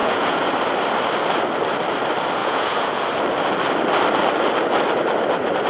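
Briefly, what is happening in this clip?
Steady rushing wind buffeting the microphone.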